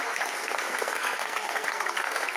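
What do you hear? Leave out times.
Audience applause: many hands clapping together at a steady level.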